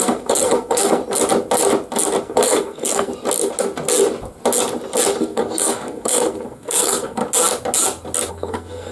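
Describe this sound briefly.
Hand screwdriver backing Torx bolts out of a motorcycle's plastic body panel.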